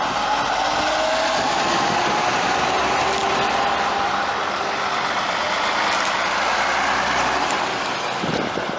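Vintage London Transport buses, an RF single-decker followed by an RT double-decker, driving past one after another with their diesel engines running; the engine note rises and falls as each one goes by. Near the end another bus passes close by.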